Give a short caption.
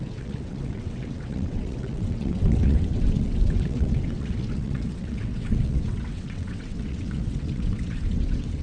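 Thunderstorm.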